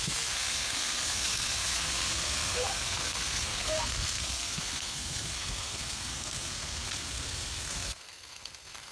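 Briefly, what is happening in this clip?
Dry grass and brush burning, a steady dense crackle of small pops.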